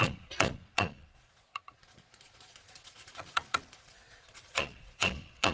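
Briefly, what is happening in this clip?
Wood chisel struck with a hammer, chopping out a mortise in a timber beam: sharp knocks in irregular clusters.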